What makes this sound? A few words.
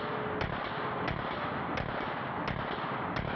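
pistol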